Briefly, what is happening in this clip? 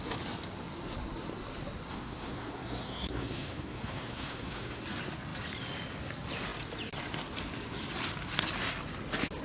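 Insects droning steadily at a high pitch.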